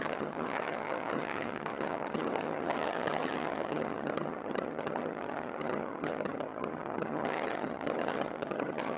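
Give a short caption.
Dense, unbroken barrage of fireworks and firecrackers going off across a city: countless overlapping bangs and crackles with no pause.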